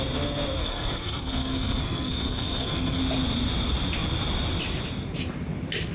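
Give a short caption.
Crickets chirping.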